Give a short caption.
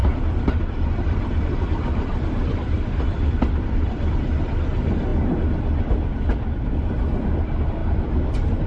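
Class 205 'Thumper' diesel-electric multiple unit under way, its English Electric four-cylinder diesel running with a steady low pulsing beneath the rumble of the wheels on the rails.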